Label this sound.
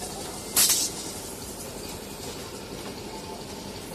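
roti machine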